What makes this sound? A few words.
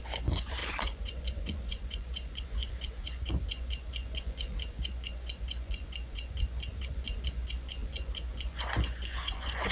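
pocket watch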